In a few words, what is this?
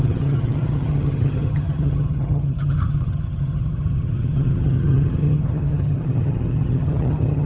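motorcycle engine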